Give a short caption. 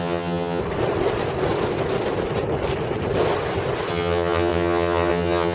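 Wind rushing over a phone microphone on a moving motorcycle, with the motorcycle running underneath, and occasional short scuffs as something brushes the microphone.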